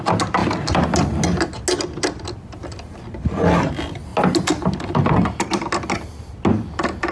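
Socket ratchet clicking in several short quick runs, with pauses between, as the nuts on a waste valve's flange bolts are run down. A softer rub is heard midway.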